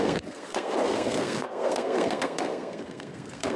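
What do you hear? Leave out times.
A chain of mori firecrackers going off.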